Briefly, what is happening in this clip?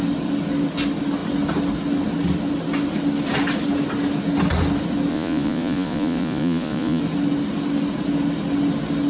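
The bottom freezer drawer of a French-door refrigerator being opened and shut.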